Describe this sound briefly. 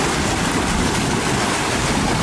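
Water rushing along the hull of a sailboat under sail, with heavy wind noise on the microphone.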